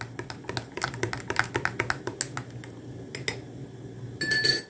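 A spoon clicking and tapping quickly and unevenly against a container while yeast is stirred into warm water. Near the end comes a short, louder scrape with a brief ringing tone.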